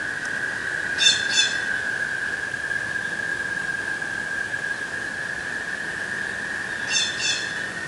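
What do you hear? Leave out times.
Frogs calling in a steady, unbroken high trill.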